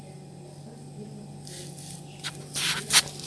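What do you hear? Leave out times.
A knife working at a coconut's shell and white meat: a few sharp clicks and cracks.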